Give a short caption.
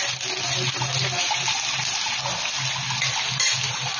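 Sliced onion, ginger and garlic sizzling and crackling in hot oil in a wok, with a metal spoon scraping and tapping against the pan as they are stirred.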